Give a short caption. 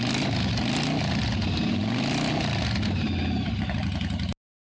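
Yamaha V-Star 1100's air-cooled V-twin engine idling loud and steady just after start-up.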